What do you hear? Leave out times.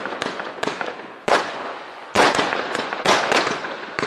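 Jonathans Fireworks 'Showtime' 284-shot firework compound firing aerial shots. Each sharp burst is trailed by a fading crackle.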